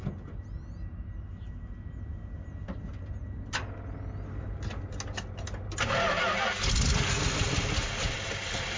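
Carbureted gasoline engine of an old Dodge Ram pickup being cranked on the starter after gas was poured into the carburetor, coughing as if it wanted to run. A few sharp clicks come first, and the cranking starts about six seconds in.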